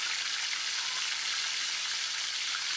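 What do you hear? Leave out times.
Fish pieces deep-frying in soybean oil in a wok, a steady sizzle.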